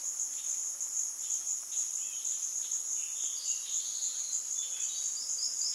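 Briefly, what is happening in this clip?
Chorus of rainforest insects keeping up a steady, high shrill drone.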